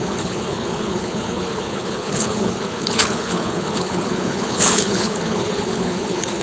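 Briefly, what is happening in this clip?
Honeybees buzzing at a hive entrance: a steady hum of many bees coming and going.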